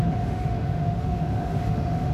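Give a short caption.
TTC Bombardier T1 subway train running through a station, heard from inside the car: a steady low rumble of wheels on rail, with one steady high tone held throughout.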